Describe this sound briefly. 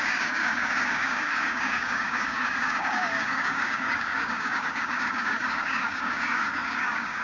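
A large flock of domestic ducks quacking continuously, a dense chorus of many birds at once.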